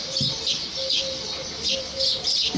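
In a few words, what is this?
bird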